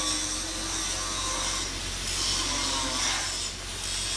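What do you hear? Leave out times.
Angle grinder grinding steel, its disc worked along the cut edge of a thick steel tank opening.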